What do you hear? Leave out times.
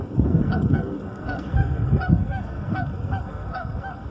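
A flock of geese honking over and over, many short calls in quick succession.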